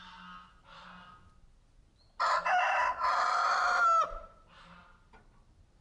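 A rooster crows once, loudly, in two parts, for nearly two seconds a little under halfway in, the call ending on a falling note. Other farmyard fowl call softly and repeatedly before and after it.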